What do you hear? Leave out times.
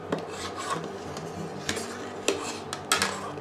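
Metal spoon stirring ground corn into hot water in a stainless steel pot, scraping and clinking against the pot at irregular intervals, over a steady low hum.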